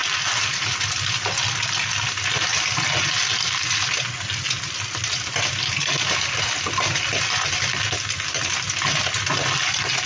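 Scrambled eggs sizzling in hot oil in a wok, with a wooden spatula scraping and tapping the pan. The frying hiss is steady, and sharp clicks from the spatula come now and then.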